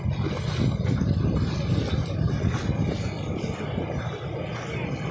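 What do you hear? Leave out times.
A motorcycle engine running at low speed as a motorcycle-sidecar tricycle wades through floodwater on a submerged road.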